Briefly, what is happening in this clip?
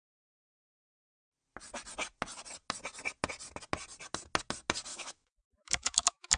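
Typing on a computer keyboard: quick runs of key clicks.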